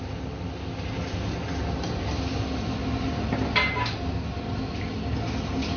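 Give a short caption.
Metal spatula stirring marinated mutton pieces in a wok.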